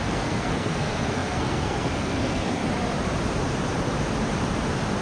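Waterfall and rushing cascade of white water over boulders, a steady loud roar.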